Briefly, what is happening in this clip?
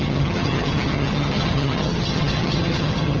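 A freight train rolling past. The EMD SD40-2 diesel locomotive's engine runs loud as it goes by, and the freight cars' wheels clatter over the rail joints.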